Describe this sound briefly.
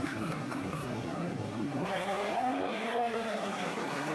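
Engines of several race cars revving together on the grid.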